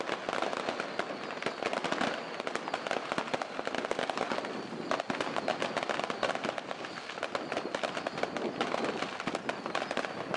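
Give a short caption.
Long strings of firecrackers going off without a break: a dense, continuous crackle of countless small bangs.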